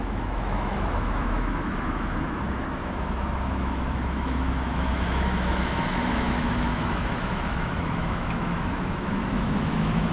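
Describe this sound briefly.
Road traffic close by.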